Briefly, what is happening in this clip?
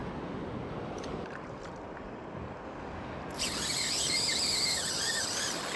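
Shallow surf washing steadily around a wader's legs.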